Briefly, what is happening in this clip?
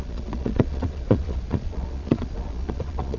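Fishing tackle being handled aboard a small boat: scattered clicks and knocks, a few louder ones spread through, over a steady low rumble.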